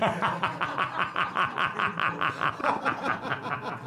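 Men laughing hard in a fast, rhythmic run of laughs, about seven a second, trailing off after about three seconds.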